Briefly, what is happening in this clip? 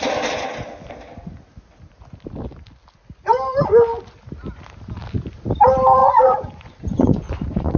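A dog giving several short, high-pitched whining calls.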